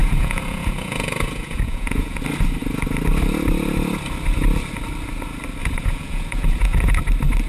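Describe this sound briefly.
Four-stroke dirt bike engine running close to the microphone, revving up and easing off several times as the bike rides a rocky trail. Clattering knocks from the bike going over rocks come through.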